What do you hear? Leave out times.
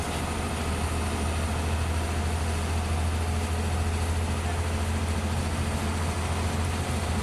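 Interior sound of a Scania N94UB Omnicity single-deck bus under way: the diesel engine and ZF Ecomat automatic gearbox drone steadily under road and tyre noise.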